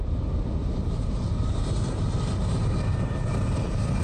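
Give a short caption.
Norfolk Southern freight train passing at speed: the diesel locomotives rumble as they approach.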